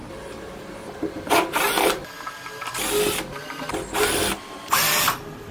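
Cordless drill-driver with a Phillips bit running in several short bursts, each under half a second, backing out the screws that hold a mixer motor's metal end plate.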